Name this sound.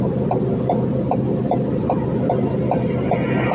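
turn signal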